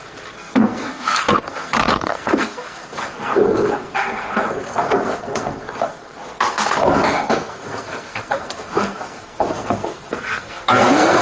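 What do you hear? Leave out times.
Water running and splashing.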